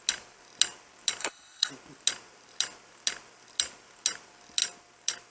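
Clock ticking: sharp, evenly spaced ticks about twice a second, with silence between them.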